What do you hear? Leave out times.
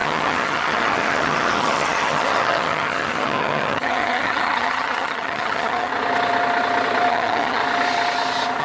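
1994 Scania CN113CLL city bus under way, heard from inside the passenger cabin: engine and drivetrain running steadily with road noise.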